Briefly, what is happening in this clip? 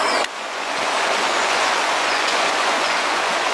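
Steady rush of the river Sil's flowing water.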